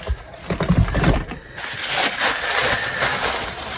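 Cardboard mystery box being handled, with a few soft knocks in the first second or so, then tissue paper rustling steadily through the second half.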